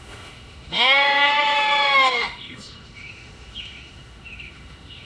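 A goat bleating once, a single long, loud, steady-pitched call of about a second and a half.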